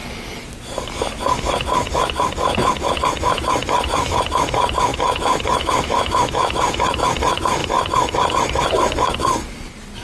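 Steel smoothing plane blade being honed on a waterstone: rapid back-and-forth scraping strokes, about four a second, that stop near the end.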